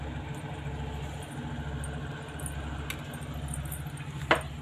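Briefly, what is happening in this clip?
A steady low hum, swelling and easing slowly.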